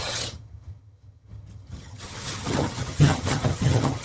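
A short rustle, then a pause, then rustling handling noise with two dull knocks about three and four seconds in.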